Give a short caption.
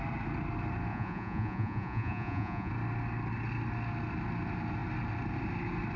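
Snapper Pro SS100 36-inch stand-on commercial mower running steadily at mowing speed, its engine hum joined by a steady high whine.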